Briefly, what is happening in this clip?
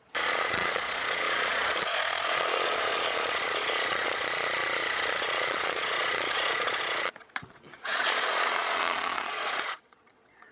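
Cordless reciprocating saw cutting through the ribs of a red deer carcass.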